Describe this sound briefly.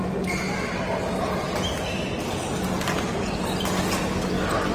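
Badminton play echoing in a large indoor hall: scattered sharp racket strikes on shuttlecocks, mixed with players' voices and a steady low hum.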